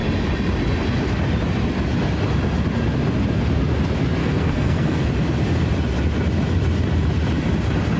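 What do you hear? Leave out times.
Cars of a mixed freight train rolling steadily past close by, the wheels clacking over the rail, with faint high squeal tones now and then.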